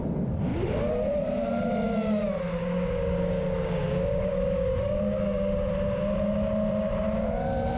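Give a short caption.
FPV racing quadcopter's brushless motors and propellers whining, heard through the onboard camera's microphone.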